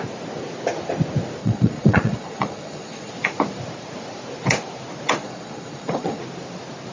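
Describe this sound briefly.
Small L-shaped Torx key turning a T30 Torx bolt in a roof-rack crossbar foot: light, irregular clicks and taps as the key is worked and repositioned a part-turn at a time.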